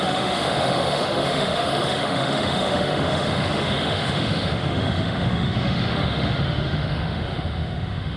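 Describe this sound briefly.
Japan Airlines Boeing 737's twin jet engines at takeoff power during the takeoff roll.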